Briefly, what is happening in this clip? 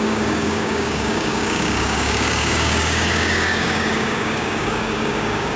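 Fully loaded truck's diesel engine running steadily at low speed as it creeps round a tight hairpin bend.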